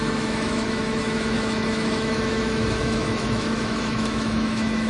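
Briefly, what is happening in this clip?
Hydraulic scrap metal baler's power unit running: electric motor and hydraulic pump giving a steady, unchanging hum.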